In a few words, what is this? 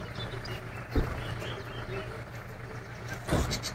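bird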